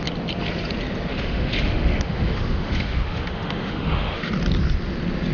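Wind buffeting the microphone in a steady low rumble, with scattered small clicks and rattles from a plastic-cased measuring tape being pulled out and handled.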